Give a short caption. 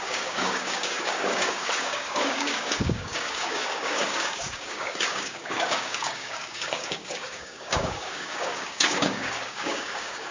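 Feet wading through shallow cave water, with continuous splashing and sloshing and a few dull thumps.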